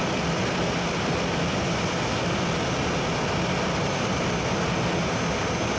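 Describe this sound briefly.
Boeing 737-800's CFM56-7B jet engines running steadily at idle: an even rush of noise with a faint high whine above it.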